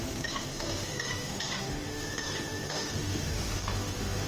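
Chopped garlic, shallots, chili and spring onion sizzling in oil in a wok while a spatula stirs them, with irregular scrapes and taps of the spatula against the pan. The aromatics are being fried until fragrant.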